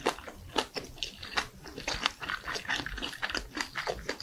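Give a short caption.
Close-miked chewing of a mouthful of spicy red-sauced fish cake.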